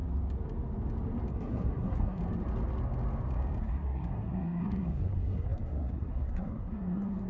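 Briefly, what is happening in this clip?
Porsche Taycan Turbo S electric drive motors whining from inside the cabin at racing speed, over heavy road and wind rumble.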